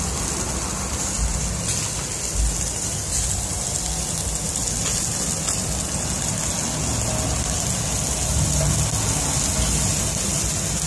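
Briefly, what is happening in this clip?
Yellow croaker marinated in sambal sizzling in a wire grilling basket over charcoal.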